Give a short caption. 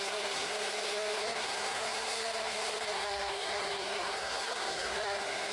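Handheld power tool motor running loud and steady, probably while working wood.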